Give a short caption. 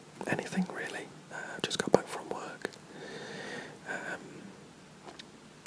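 A man whispering in short breathy phrases with pauses between them.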